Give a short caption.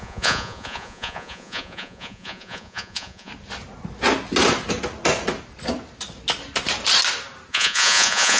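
Hand tools and metal engine parts being handled while the heavy-duty supercharger belt tensioner is fitted: scattered clicks, clinks and knocks.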